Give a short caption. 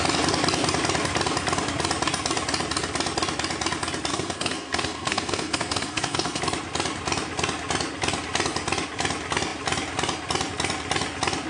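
Harley-Davidson Sportster Forty-Eight's air-cooled V-twin being started.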